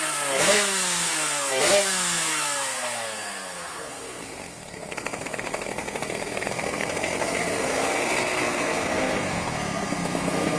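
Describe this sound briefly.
Yamaha F1ZR's 110cc two-stroke single-cylinder engine, fitted with a large 34 mm carburetor and an expansion-chamber exhaust, running on a stand and being revved over and over. Its pitch climbs and falls in quick throttle blips.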